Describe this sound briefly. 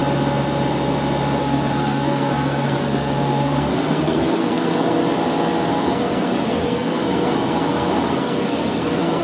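CNC vertical machining center milling a skeletonizing pocket in a metal knife handle.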